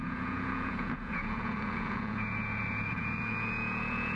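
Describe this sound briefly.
Lola T70 Spyder's V8 heard from on board at racing speed, its pitch climbing under acceleration and breaking off at each gearshift several times, with stretches of falling pitch as the driver lifts and slows, over constant wind and road rush.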